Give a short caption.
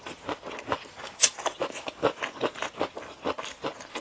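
Close-miked eating.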